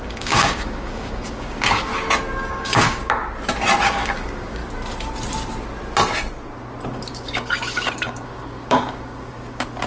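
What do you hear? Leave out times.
Chef's knife slicing green chillies on a wooden cutting board.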